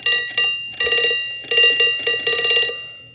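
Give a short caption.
A 1964 Big Ben alarm clock's bell, rung by rapid hammer strikes in about six stop-start bursts of varying length. The bell tone lingers and fades after each burst.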